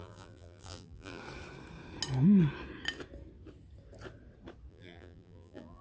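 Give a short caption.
Crunchy bites and chewing of breaded shrimp coated in crushed Cheetos.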